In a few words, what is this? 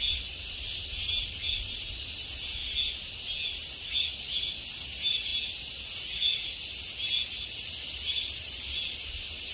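insect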